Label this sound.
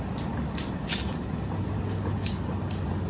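fireplace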